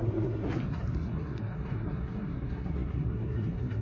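Steady low rumble of road and wind noise from a small car driving at speed with a kayak strapped to its roof; the roof load vibrates in the wind.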